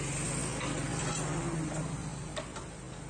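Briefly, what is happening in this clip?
Workshop sounds while a scooter's rear wheel is being taken off: a steady low hum under light hissing noise.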